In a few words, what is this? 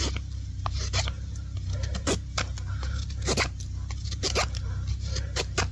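knife on wood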